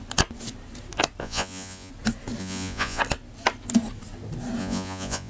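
Metal tweezers and paper stickers being handled on a journal page: an irregular string of small sharp clicks and taps, with light paper rustling as stickers are lifted from their sheet and pressed down.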